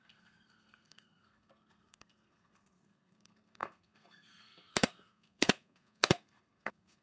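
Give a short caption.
Pneumatic nail gun firing into pine boards.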